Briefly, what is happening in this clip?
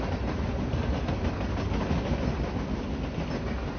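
Diesel freight locomotives approaching and passing with a heavy deep engine rumble and a whine rising in pitch.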